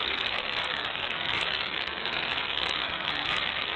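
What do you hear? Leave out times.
Loud, steady static hiss with no breaks or changes, a fault in the recording's sound that covers anything else.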